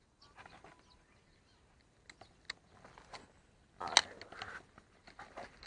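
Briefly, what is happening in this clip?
Handling noises of a spinning rod and reel during a cast: a sharp sound.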